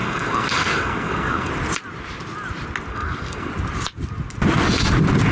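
Knife slicing lotus root on a wooden cutting board, the blade knocking sharply against the board a few times about a second apart. Wind buffets the microphone near the end.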